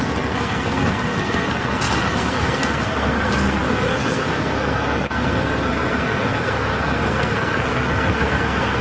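Diesel engine of a semi tractor running steadily at low speed as the truck pulls away, a low, even rumble.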